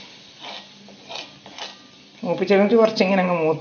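A metal spoon stirring a simmering masala in a kadai, with a few light clicks of spoon on pan. A voice speaks over the last second and a half.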